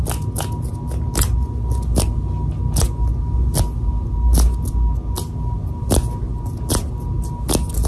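ASMR hand sounds: hands rubbing and moving quickly close to the microphone, with irregular sharp clicks a few times a second. The rubbing thickens near the end.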